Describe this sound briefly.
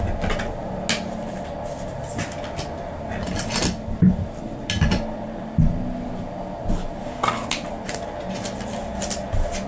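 Hands handling trading cards and hard plastic card holders: faint, scattered clicks and rustles over a low steady hum.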